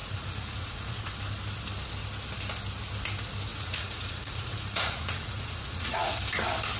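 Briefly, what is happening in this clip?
Diced chicken sizzling in a little coconut oil in a nonstick frying pan, over a steady low hum.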